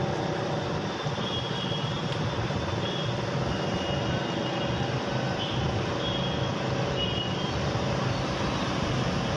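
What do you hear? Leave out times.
Street traffic on flooded roads: motorcycle, car and bus engines running over a steady wash of traffic and water noise.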